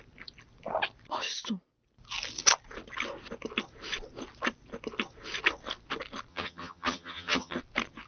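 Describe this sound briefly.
Close-miked crunchy biting and chewing of ramen pizza, a crisp instant-noodle crust topped with melted cheese. The crunching is dense and irregular.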